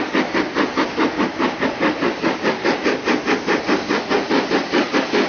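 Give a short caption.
Steam locomotive 3526, a 4-6-0, working under steam as it approaches.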